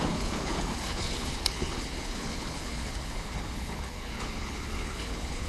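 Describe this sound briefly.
Volvo tracked excavator's diesel engine running steadily while its arm pulls down brick walls, with rubble and masonry crashing down several times and a few sharp cracks.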